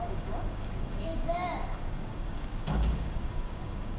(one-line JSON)
{"date": "2011-06-04 06:40:00", "description": "Brussels, Rue Capouillet, a Bumblebee.", "latitude": "50.83", "longitude": "4.35", "altitude": "66", "timezone": "Europe/Brussels"}